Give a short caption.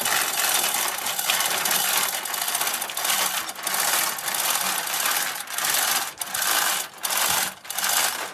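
Rapid, steady mechanical clatter of a power tool working on the Beetle's chassis, run in long stretches.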